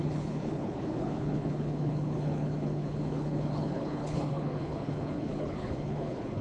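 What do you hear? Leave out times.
Enoden 500-series electric train pulling out of a station.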